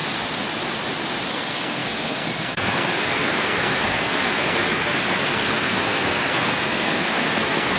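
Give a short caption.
Waterfall pouring over a rock face: a steady rush of falling water.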